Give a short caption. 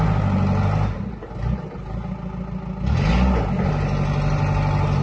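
Datsun forklift's Nissan diesel engine running under load as the forklift drives forwards and reverses, the revs rising and falling over and over, with brief easings off between runs.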